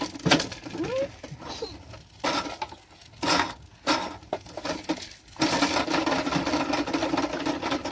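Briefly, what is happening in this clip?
A small motor's steady buzzing rattle.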